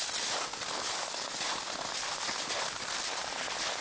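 Footsteps crunching in fresh snow at a walking pace, a string of irregular soft crunches.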